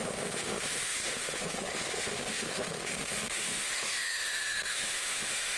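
Steady faint outdoor hiss with scattered small clicks, and a faint short whistle, falling slightly, about four seconds in.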